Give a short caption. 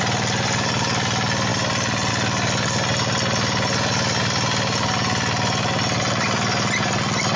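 Kubota walking tractor's (kuliglig) single-cylinder diesel engine running steadily as it pulls a toothed harrow over plowed soil, growing gradually louder as it comes closer.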